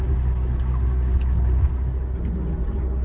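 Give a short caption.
Shanty boat's motor running steadily underway, a low even hum.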